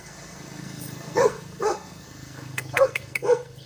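A dog barking: four short, separate barks, each rising and falling in pitch, the first two about half a second apart and the last two near the end, with a few sharp clicks among the later ones.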